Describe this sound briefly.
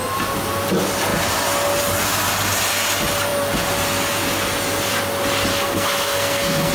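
Short scratchy scraping in the gaps between wooden floorboards.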